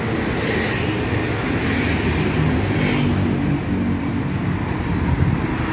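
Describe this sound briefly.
Steady roadside traffic from passing cars and motorbikes.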